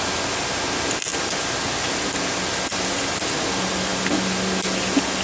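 Small plastic parts clicking and tapping as a circuit board is pressed and lined up against its black plastic case: a handful of short, sharp clicks, the loudest a little past halfway and near the end.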